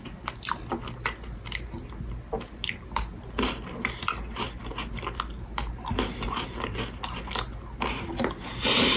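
A person chewing and biting crunchy chocolate-coated Pocky biscuit sticks, close to the microphone: a string of small, sharp crunches. Near the end comes a louder, longer burst of noise.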